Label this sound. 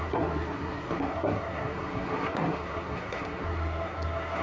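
ladle and pot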